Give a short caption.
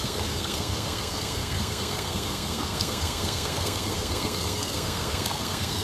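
Heavy rain falling steadily, a dense, even wash of drops with no thunder.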